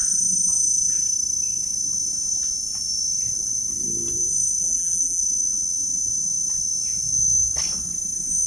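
Steady high-pitched chorus of insects, with a few faint clicks.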